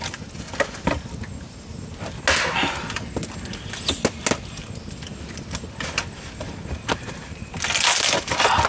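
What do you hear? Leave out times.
Wood cracking and splintering as a split log is pried apart with a machete: a string of sharp single cracks.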